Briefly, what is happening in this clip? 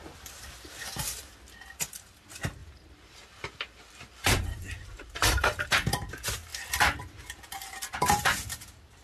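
Irregular knocks and clinks of objects being handled and set down while a wood fire is being built and lit, about a dozen sharp strikes spread out with pauses between them.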